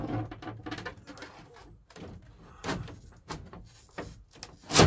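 A thin, flexible plastic van ceiling panel being bent and pushed up into the roof frame: a run of scraping, rustling knocks as it rubs against the frame, with one loud thump about four and a half seconds in as it is pressed into place.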